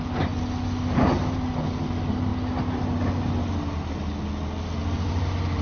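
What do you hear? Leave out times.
Komatsu PC450LC hydraulic excavator's diesel engine running steadily as its bucket digs into broken quarry rock, with repeated sharp knocks and clanks of stone against the steel bucket.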